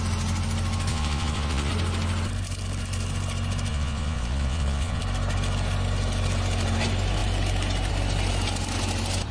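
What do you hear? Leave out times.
Bobcat CT20-series compact diesel tractor running steadily at working speed, driving a rear rotary cutter (brush hog) through tall grass.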